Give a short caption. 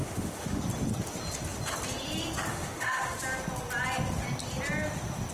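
A horse trotting on soft arena footing: a steady run of low hoofbeat thuds.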